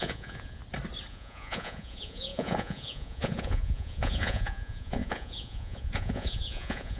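Metal shovel digging into stony soil, a scrape and knock with each stroke, about once a second, with birds chirping faintly.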